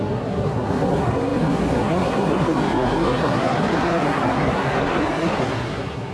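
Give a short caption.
Wind gusting across the microphone.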